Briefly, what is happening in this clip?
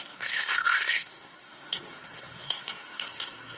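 Many glass marbles rolling and clattering down the grooves of a wooden wave slope and dropping into a plastic toy truck's bed, a dense continuous clatter.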